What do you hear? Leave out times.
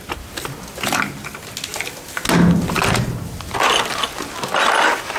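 Metal gate latch hardware being handled.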